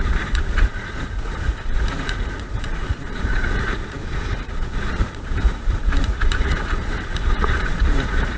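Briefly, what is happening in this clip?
Mountain bike ridden fast down dirt singletrack: wind buffets the action-camera microphone over the tyres' rumble and the bike's rattle.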